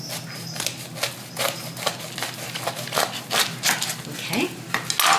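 Sharp knife cutting a pomegranate in half on a cutting board: a run of small crunching clicks as the blade works through the rind, with one louder knock about four and a half seconds in.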